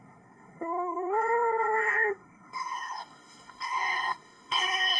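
A cat's long meow, held on one note. Then a kitten meows three times, shorter and much higher-pitched.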